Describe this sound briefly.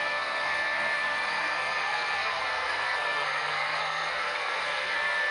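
Model train boxcars rolling past on their track: a steady rattling rumble of wheels on rail, with a thin steady high whine running through it.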